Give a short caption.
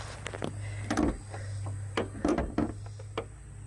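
Several sharp clunks and knocks.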